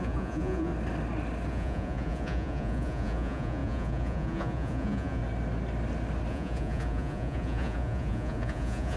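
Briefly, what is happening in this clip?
Steady hum of a JR Central 313 series electric train standing at the platform, heard from inside the cab, with station ambience.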